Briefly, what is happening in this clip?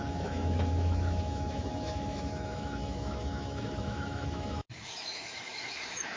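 Pressure washer jet spraying a cylinder head: a steady hiss of water striking metal.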